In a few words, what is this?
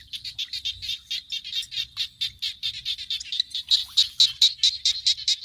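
frogs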